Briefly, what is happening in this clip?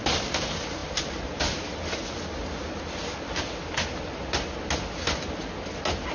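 Sharp knocks, like blows of a hand tool. They come irregularly.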